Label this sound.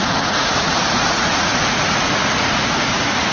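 weir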